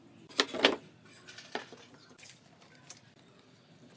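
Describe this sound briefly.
Scattered light clicks and knocks of a steel tape measure and wood being handled on a bench.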